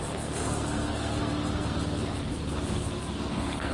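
Steady outdoor background noise: a low hum and rumble with a thin steady drone, and a fast, faint high-pitched pulsing throughout. A faint click comes near the end.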